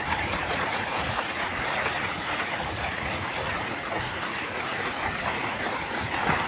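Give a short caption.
Storm rain pattering steadily and densely onto standing water and ground.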